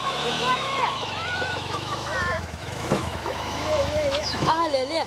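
A motorcycle engine running at low speed as it rolls up, a steady low hum under women's voices calling and talking over it.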